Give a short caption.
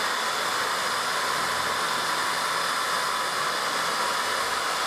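Two handheld electric car polishers with foam pads running on a car's painted hood, polishing the paint: a constant motor whine with a steady high tone.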